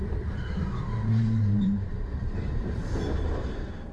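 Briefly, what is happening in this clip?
SJ passenger train rolling along the track, heard from inside the carriage.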